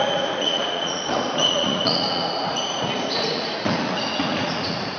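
Basketball being bounced and sneakers squeaking on a hardwood gym floor during play, the squeaks overlapping one another at several pitches.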